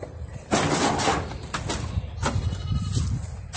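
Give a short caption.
Farm livestock calling: several short, high, bleat-like cries.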